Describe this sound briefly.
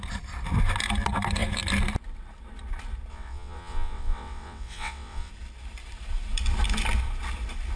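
Skis sliding and scraping over a thin layer of snow on a street, with a steady low rumble of wind on the camera microphone.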